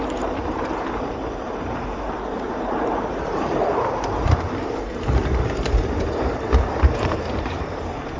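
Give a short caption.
Garden-scale (LGB) model train's wheels rolling along the track, a steady rumble with scattered clicks over rail joints, close up from the camera riding on the train.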